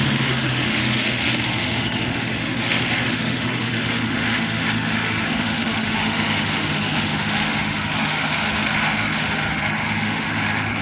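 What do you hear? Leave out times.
Spitfire V12 piston engines running at taxi, propellers turning.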